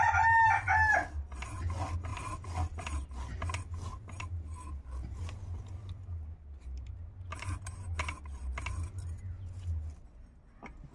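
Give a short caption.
Snake fish being scraped along an upright foot-held boti blade: repeated short rasping strokes.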